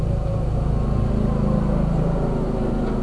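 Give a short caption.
Riding lawn mower engine running steadily under load as it is driven across the lawn.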